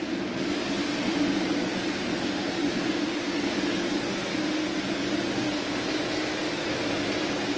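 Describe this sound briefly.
Drywall texture hopper gun spraying on compressed air.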